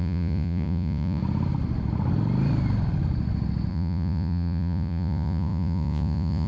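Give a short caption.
Yamaha V Star 650 Custom's air-cooled V-twin running steadily while riding.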